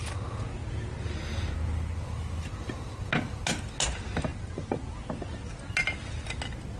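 A wooden baton striking the spine of a bushcraft knife to drive it down through a stick of wood. There are three sharp knocks close together about three and a half seconds in, and more knocks later.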